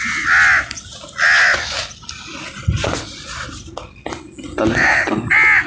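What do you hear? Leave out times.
Crows cawing over and over, in short runs of two or three caws spread through the whole stretch. There are a few faint clicks in between.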